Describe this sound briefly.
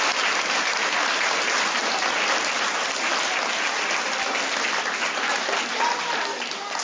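A large group of children and adults applauding.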